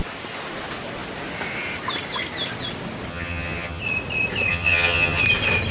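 A bird chirping in short, quick repeated notes: a run of four a little after one and a half seconds in, then a longer, faster series from about three and a half seconds in. A single sharp click near the end.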